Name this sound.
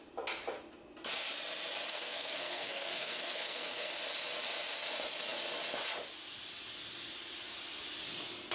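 plasma cutter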